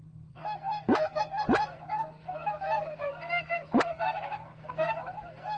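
Swans honking, many overlapping calls starting about half a second in, with a few short, sharp rising sweeps cutting across them.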